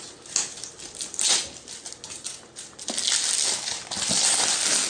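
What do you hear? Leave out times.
Metallic foil gift wrap crinkling and rustling as it is pulled and torn off a cardboard box.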